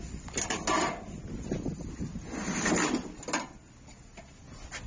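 Knocks and clanks of shoes on the rungs of a metal ladder as a person climbs up into a truck's trailer, a few sharp hits spread through, the loudest about two and a half seconds in.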